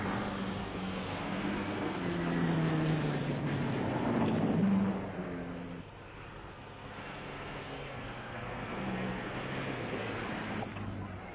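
Rally car engines running hard on a gravel stage. One engine rises in pitch for a few seconds and cuts off suddenly about six seconds in, and another engine runs on more steadily after it.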